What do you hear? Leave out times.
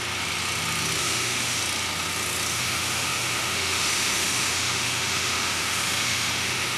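Steady low machine hum with a constant hiss over it, unchanging throughout.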